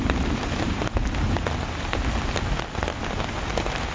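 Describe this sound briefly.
Heavy rain falling steadily on a tarp and tent fabric, with low rolls of thunder swelling up several times.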